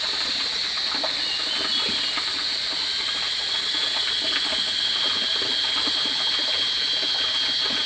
華龍巷, 魚池鄉, Nantou County - Upstream streams
Cicadas cry, Bird sounds, Small streams
Zoom H2n MS+XY